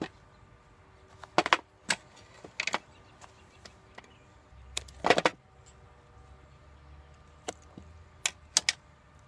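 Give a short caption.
Handling noise of shoes and small metal trinkets: a dozen or so sharp clicks, clinks and knocks at uneven intervals as a metal chain ornament and shoes are picked up, turned over and set down on a tabletop.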